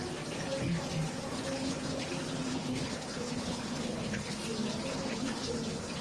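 A steady rushing hiss runs throughout, with a soft thump about half a second in.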